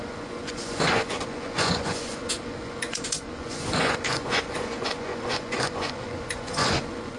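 Homemade 2 kV surge tester firing repeated transient pulses into a handheld multimeter under test: about a dozen irregular short clicks and snaps, two of them sharper around the middle, over a faint steady hum.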